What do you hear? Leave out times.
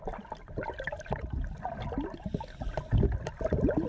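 Shallow seawater sloshing and splashing against a small fishing boat's hull, with irregular knocks and clatters close by.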